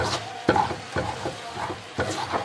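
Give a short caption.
Stone pestle knocking and scraping in a clay mortar (Indonesian cobek and ulekan) holding ground spice paste with lemongrass and kaffir lime leaves: about seven irregular knocks.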